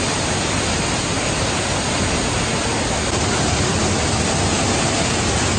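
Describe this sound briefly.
Waterfall plunging into a narrow rock gorge: a loud, steady rush of falling water.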